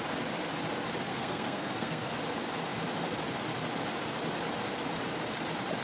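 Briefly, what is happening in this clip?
Steady rushing of flowing stream water.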